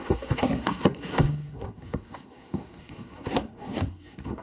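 Cardboard shipping box being opened by hand: the lid and flaps scraping and rubbing, with irregular knocks and taps.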